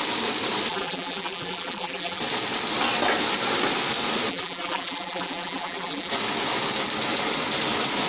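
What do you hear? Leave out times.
Vegetable skewers sizzling in hot oil in a frying pan: a steady loud sizzle.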